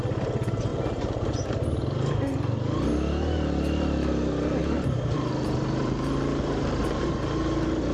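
A TVS commuter motorcycle's single-cylinder engine running steadily while being ridden, its note rising for a moment about two and a half seconds in.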